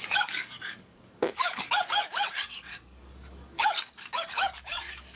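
A dog barking in three quick runs of short, high barks, each bark rising and falling in pitch.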